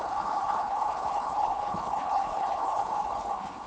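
A long, slow exhale through the mouth, a steady breathy hiss that thins out and fades near the end, made during a qigong breathing exercise.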